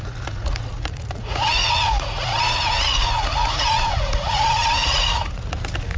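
Electric dirt bike motor whining under power for about four seconds, starting about one and a half seconds in. Its pitch dips briefly about four seconds in, then rises again. Underneath are a low rumble of tyres on the dirt trail and scattered small clicks.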